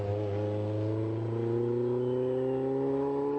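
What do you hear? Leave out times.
Group A hill-climb race car's engine at full throttle accelerating uphill, its pitch climbing steadily through each gear.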